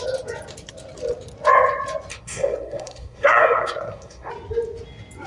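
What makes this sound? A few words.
dog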